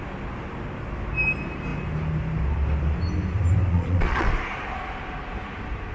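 City main-road traffic: a passing vehicle's low engine rumble swells over a few seconds, with a brief sharp noise near its peak about three and a half seconds in.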